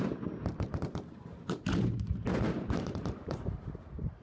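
Fireworks going off: a rapid string of sharp pops and crackles, with several louder bangs about two seconds in.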